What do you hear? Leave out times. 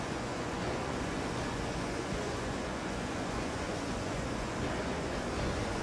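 Steady rushing background noise with no distinct handling sounds.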